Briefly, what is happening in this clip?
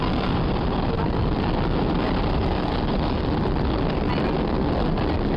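MBTA Red Line subway train running at speed through a tunnel, heard from inside the car: a loud, steady din of steel wheels on the rails and the car's running gear, with no breaks.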